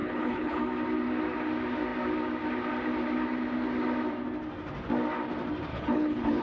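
Norfolk and Western 611 steam locomotive's whistle sounding a chord of several tones: one long blast, a short one about five seconds in, then another long one starting near the end. This is the grade-crossing whistle signal as the engine approaches the crossing.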